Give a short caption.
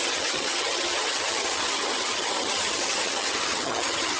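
Corn-drying machinery running: a low steady hum.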